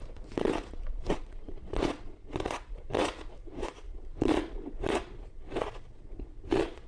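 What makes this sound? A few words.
ice eating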